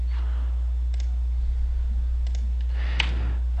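A few faint computer mouse clicks, spaced about a second apart, over a steady low electrical hum.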